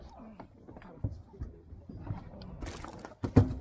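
Hooked rockfish splashing at the surface and being lifted aboard a fishing boat, with scattered knocks and a loud thump near the end as it comes over the rail.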